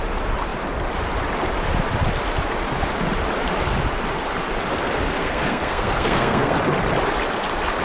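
River water rushing and splashing around a kayak hull under way, with a louder surge of splashing about six seconds in.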